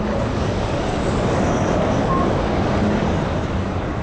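Street traffic noise: a steady rumble of passing cars.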